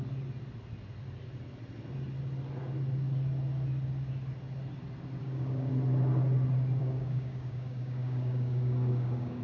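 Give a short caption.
Lockheed EC-130J's four turboprop engines droning overhead.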